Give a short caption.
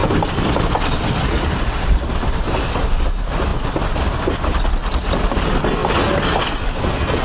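Train of passenger coaches rolling past close by behind a steam locomotive.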